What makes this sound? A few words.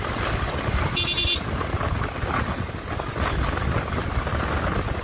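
vehicle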